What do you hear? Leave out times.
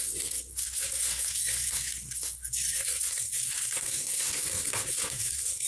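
Plastic courier packaging crinkling and tearing as hands peel it open.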